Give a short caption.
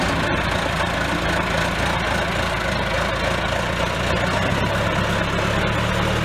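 Diesel tractor engines running with a tractor-drawn corn picker working, a steady dense mechanical din; the engine note shifts a couple of times.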